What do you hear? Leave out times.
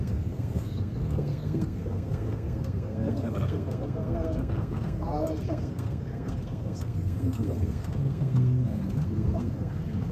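Low murmur of a packed crowd, with soft shuffling steps of the bearers carrying the procession float slowly forward.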